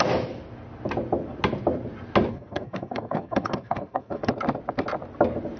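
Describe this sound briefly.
Irregular knocks and clatter of wood and tools being handled, over a faint steady hum.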